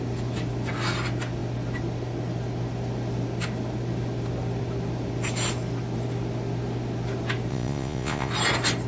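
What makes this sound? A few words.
power tool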